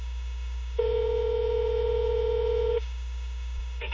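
Telephone ringback tone heard down a phone line: one steady two-second ring while the called number rings, over a constant low hum on the line. A short click comes near the end as the call is picked up.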